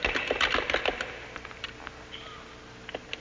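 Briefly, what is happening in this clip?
Keystrokes on a computer keyboard as a line of text is typed.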